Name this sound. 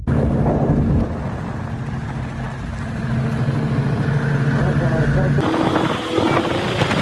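snowmobile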